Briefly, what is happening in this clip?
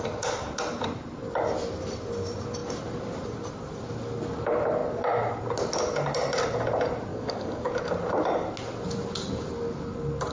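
Irregular light metallic clicks and taps from handling the aluminium Givi S902A handlebar phone mount and turning its clamp screw with a screwdriver.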